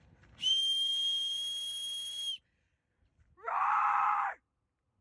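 A woman screaming to scare off a brown bear: a long shrill, steady high-pitched scream of about two seconds, then after a short pause a shorter, lower yell that rises in pitch.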